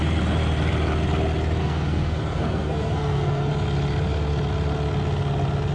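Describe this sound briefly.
A 20 hp Evinrude two-stroke outboard idling steadily at the dock. The owner says this motor has only 30 psi of compression.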